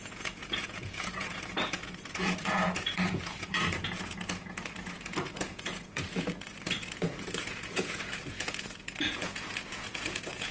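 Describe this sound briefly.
Steel ladle clinking and scraping against a stainless steel karahi: a scatter of light metallic clicks.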